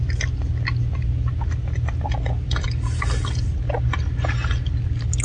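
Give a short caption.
A person chewing a mouthful of soft banana pudding, faint, with small wet mouth clicks scattered throughout, over a low steady hum.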